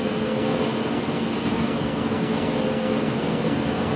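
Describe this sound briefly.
Inside a ZiU-682G-012 trolleybus while it drives: a steady electric hum of several held tones over road and cabin noise.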